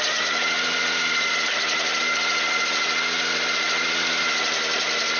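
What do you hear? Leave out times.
Ventrac 4520Z tractor engine running steadily while driving the KC180 stump grinder.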